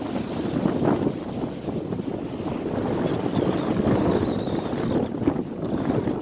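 Strong gusting wind buffeting the microphone over the steady wash of waves surging and breaking against a rock breakwater.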